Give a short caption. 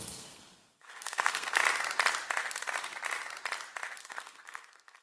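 Audience applause.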